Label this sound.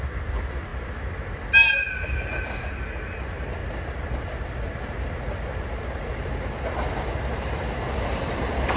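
diesel railcar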